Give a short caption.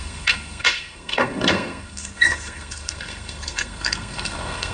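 A hushed room with a few faint, irregular small clicks and soft handling rustles.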